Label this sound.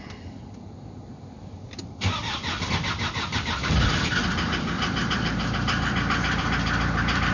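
diesel engine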